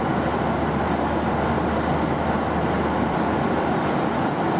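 Steady rushing noise of a Boeing 737-800 in cruise at 38,000 ft, heard from inside the aircraft: airflow and engine noise, with a low hum that eases off about three seconds in.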